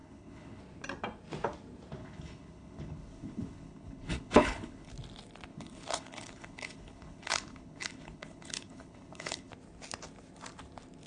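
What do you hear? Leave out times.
Kitchen knife chopping vegetables on a wooden cutting board.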